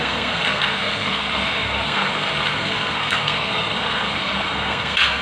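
Chicken frying in a pan on a gas stove: a steady hiss with a low hum underneath. A spoon clinks against a small bowl several times near the end.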